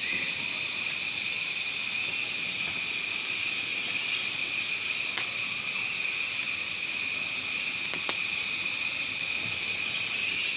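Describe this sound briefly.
Steady chorus of forest insects, several high shrill tones held without a break, with a few sharp pops from a wood campfire.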